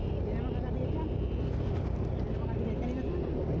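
Loud, steady low rumble of wind buffeting the microphone of a camera moving at race speed.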